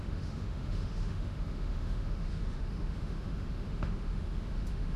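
Steady low rumble of a vehicle's engine and drivetrain heard from inside the cabin while crawling in traffic, with a single faint click about four seconds in.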